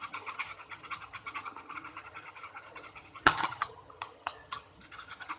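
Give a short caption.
Domestic cat grooming itself, licking its fur and paw.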